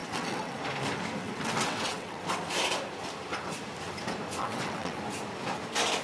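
Freight train wagons rolling past at close range: a steady rolling noise of steel wheels on the rails, broken by a few sharper clanks, the loudest about five and a half seconds in.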